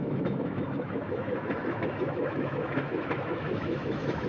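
Bamboo train (norry) running along the rails: its small petrol engine runs steadily, mixed with a fast clatter from the wheels and platform on the track. The sound cuts in suddenly just after the start.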